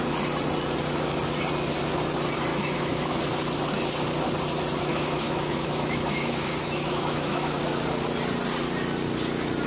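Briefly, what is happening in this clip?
Small gas-engine water pump running steadily, with water rushing through a highbanker sluice box.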